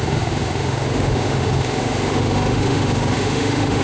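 Motorcycle engine running steadily while under way, a little louder from about halfway through.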